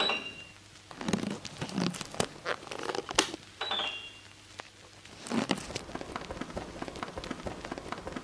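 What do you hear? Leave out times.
Crinkling and crackling noises in irregular bursts.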